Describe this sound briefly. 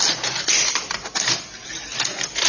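Steel marbles rolling and clicking through a plastic GraviTrax marble run.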